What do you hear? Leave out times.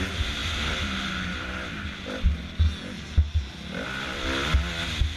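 Motocross bike engine heard from on board, revving up through the gears and dropping off again again and again as the rider works the throttle around the dirt track. Wind rushes over the camera microphone, and sharp knocks come through often as the bike hits bumps.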